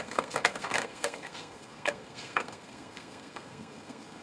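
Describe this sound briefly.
A hand spreading oil around the inside of a plastic storage box.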